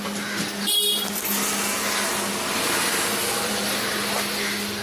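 A vehicle horn gives one short honk about a second in, over steady street traffic noise and a low steady hum.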